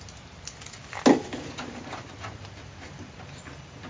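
A single short knock about a second in, with faint small clicks around it, from the half-inch nuts and washers of a snorkel mount being handled and fitted by hand behind the fender.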